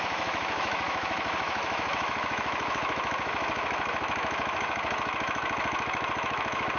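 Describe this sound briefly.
The small gasoline engine of a homemade band sawmill running steadily.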